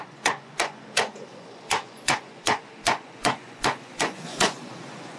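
Heavy cleaver chopping roast pork on a thick round wooden chopping block: about a dozen sharp chops, roughly three a second, with a short pause a little over half a second in, stopping shortly before the end.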